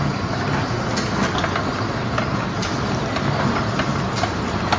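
Airport moving walkway running underfoot: a steady low hum and rumble with light scattered clicks.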